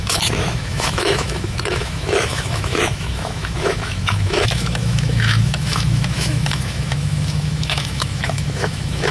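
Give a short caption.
A person chewing food close to the microphone.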